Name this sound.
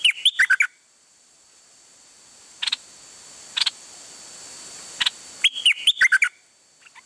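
songbird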